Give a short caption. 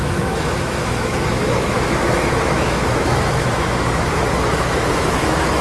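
Passenger excursion boat's engine running steadily as the boat passes, a low drone under an even wash of noise.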